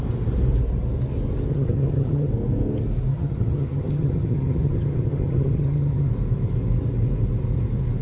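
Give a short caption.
Steady low rumble of a car's engine and tyres heard from inside the cabin while driving up a narrow mountain road.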